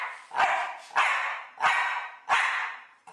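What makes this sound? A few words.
dog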